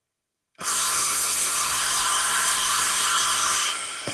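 Hart 20V cordless 6½-inch circular saw, running on a 4Ah battery, starts abruptly just under a second in and cuts through a wooden board for about three seconds, then runs on more quietly once the blade is through. A single sharp knock comes near the end.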